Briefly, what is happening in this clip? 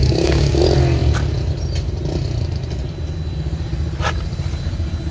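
A motor vehicle engine running with a steady low rumble, with scattered clicks and knocks.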